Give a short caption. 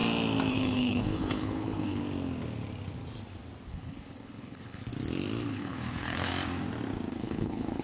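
Small Yamaha dirt bike's engine revving hard as it rides away and fades into the distance.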